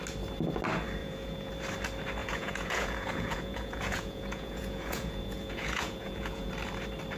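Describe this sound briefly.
Paper petals being handled and shaped: irregular soft rustles, taps and clicks.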